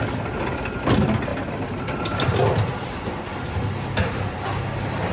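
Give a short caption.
Metal workshop sounds.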